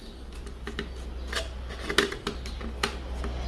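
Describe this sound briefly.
Scattered clicks, taps and knocks of hands working on a small amplifier board: a screwdriver turning its screw terminals, and loose speaker wires and a DC power plug being handled.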